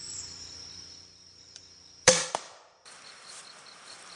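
Homemade PVC shoulder-mounted rocket launcher firing its gun cotton (nitrocellulose) charge: one sharp, loud bang about two seconds in, a smaller crack right after it and a short fading rush. Insects trill steadily in the background.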